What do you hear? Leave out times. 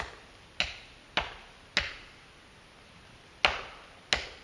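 Custom chopper knife, WC Knives' The Prepper, hacking into a fallen tree limb.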